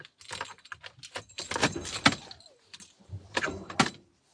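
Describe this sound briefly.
Irregular metallic jangling and clattering: a string of sharp clicks and knocks with short pauses between them.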